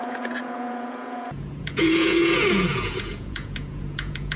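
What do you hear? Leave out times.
Small plastic plugs and wires clicking and rattling as a cheap winch receiver module is wired up by hand.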